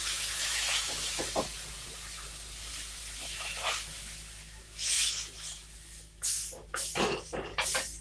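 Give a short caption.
Hot oil-fried flour and raisins sizzling and hissing as water is poured into the pan.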